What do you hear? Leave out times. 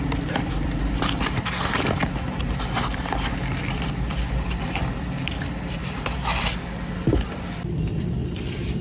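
Kitchen clatter of pans, dishes and utensils knocking and clinking.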